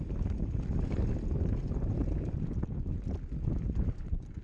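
Mountain bike descending a dirt trail: wind rushing over the action camera's microphone, tyres rolling on the dirt, and many quick rattles and knocks from the bike over bumps.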